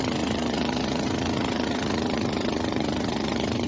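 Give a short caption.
Motorboat engine running under load while towing a banana boat.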